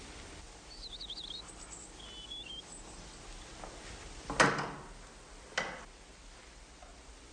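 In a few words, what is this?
door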